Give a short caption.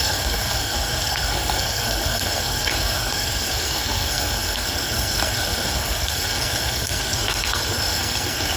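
Dough sticks deep-frying in hot oil in a pot.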